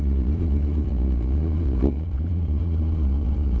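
Kawasaki Z1000 R inline-four motorcycle cruising at a steady speed, its engine note mixed with a deep wind rumble on the microphone. A single sharp click sounds about two seconds in.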